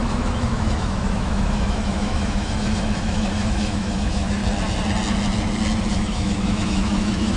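Small electric quadcopter's motors and propellers buzzing in flight at a distance: a steady drone with a faint high whine that wavers a little in pitch as the craft moves about.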